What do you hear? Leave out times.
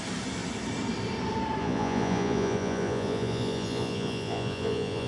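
An ED250 Pendolino electric train moving along the station platform.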